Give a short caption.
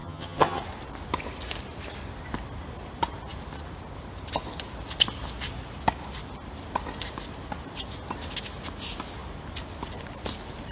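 Tennis rally on a hard court: balls struck by rackets and bouncing, a string of sharp hits at irregular intervals.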